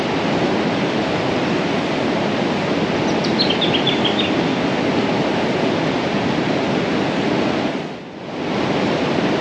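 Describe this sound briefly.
River water rushing steadily, the river running high after heavy rain.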